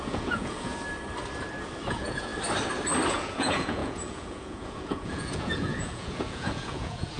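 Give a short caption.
Southern Railway goods wagons and brake van rolling slowly along the track, their wheels clattering and knocking over the rail joints with a faint wheel squeal.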